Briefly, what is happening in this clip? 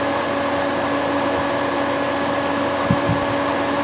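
Pedestal electric fan running steadily.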